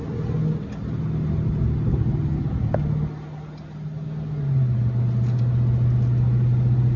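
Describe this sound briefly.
Dodge Charger's V8 engine and road noise heard from inside the cabin while cruising at about 45–50 mph.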